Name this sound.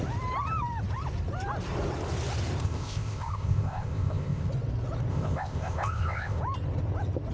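sled dogs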